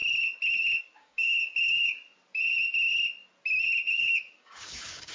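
A whistle blown loudly in four pairs of short, shrill blasts, about one pair a second. A noisy rush follows near the end.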